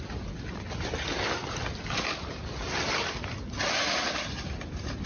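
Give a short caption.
Hands digging and scooping in wet mud and shallow water.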